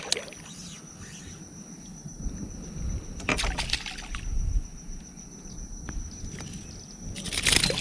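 A small hooked peacock bass thrashing and splashing at the water's surface beside a kayak as it is pulled in on the line: three short bursts of splashing, just after the start, about halfway through and near the end.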